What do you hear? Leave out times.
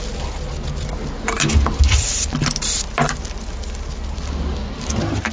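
Workshop handling sounds: a few sharp metallic clicks and knocks with short hissing scrapes.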